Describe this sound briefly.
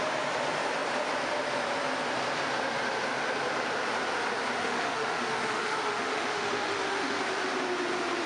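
Montreal MR-73 rubber-tyred metro train pulling into the station and braking. A loud rumble of the train runs under several motor whines that fall slowly in pitch as it slows.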